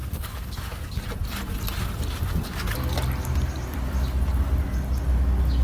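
Hands swishing and lifting cut elephant foot yam stalk pieces in water in a stainless steel bowl: sloshing and dripping splashes. A low hum builds underneath in the second half.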